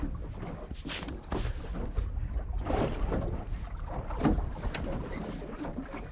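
Water slapping against the hull of a drifting fibreglass fishing boat, with a few sharper slaps, over a steady low rumble of wind on the microphone.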